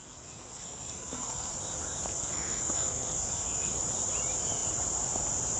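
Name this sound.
insects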